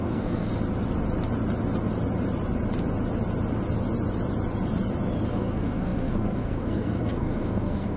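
Steady outdoor background noise, a low even hiss with a thin, high insect buzz that comes and goes above it. The sound cuts out for a split second just after the start.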